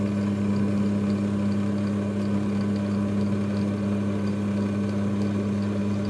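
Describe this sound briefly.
Milling machine spindle running steadily with a low, even hum while a 1/8-inch end mill cuts a slot along a thin-walled aluminum tube, with faint light ticking over the hum.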